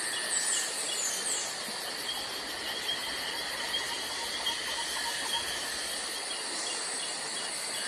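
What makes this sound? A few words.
insects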